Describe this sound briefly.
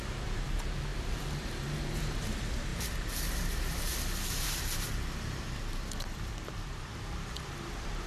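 A steady low background rumble, with a few sharp knife taps on a plastic cutting board as shallots are cut by hand.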